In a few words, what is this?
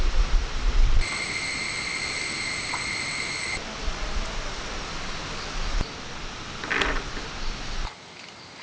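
outdoor ambience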